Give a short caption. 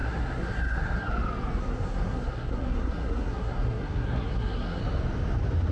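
Low, steady rumble of electric commuter trains at a station platform.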